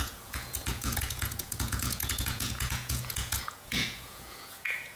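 Rapid typing on a computer keyboard, a quick run of clicking keystrokes for about three and a half seconds, then two more separate taps before it stops.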